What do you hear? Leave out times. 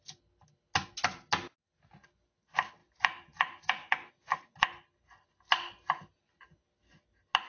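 Kitchen knife chopping on a wooden cutting board, cutting onion and garlic.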